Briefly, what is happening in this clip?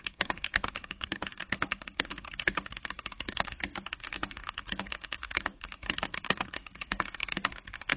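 Fast, continuous typing on a NuPhy Halo65 mechanical keyboard fitted with tactile Gateron G Pro Brown switches: a dense run of keystrokes.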